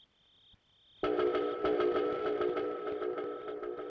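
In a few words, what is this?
cricket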